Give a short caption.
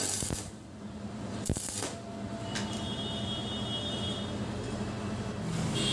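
Metallic clinks and knocks of steel flat bar being handled and worked, scattered through.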